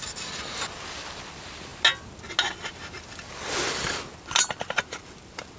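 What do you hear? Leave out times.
Metal clinks and knocks of a camping spirit stove being assembled: the steel windscreen with its pot supports and the brass burner handled and set in place.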